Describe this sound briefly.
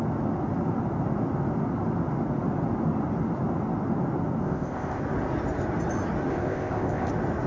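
Steady cabin noise of a Boeing 747-8 in cruise: an even, low roar of airflow and engines heard from inside the cabin.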